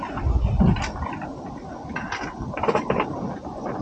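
Fishing reel being cranked against a heavy load, its gears giving faint, irregular clicks and ticks as line is wound in.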